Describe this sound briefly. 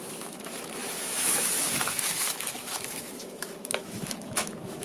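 Cardboard box and plastic wrapping crackling and rustling as an electric scooter is unpacked, with many sharp knocks and clicks.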